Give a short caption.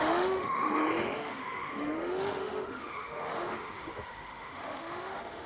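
Dodge Charger doing donuts: the engine runs hard and the tyres screech as they spin on the pavement.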